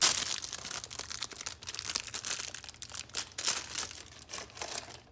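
Plastic wrapper of a Daiso soft clay packet crinkling and crackling in the hands as it is peeled open and the clay squeezed out of it, a dense run of crackles that dies away shortly before the end.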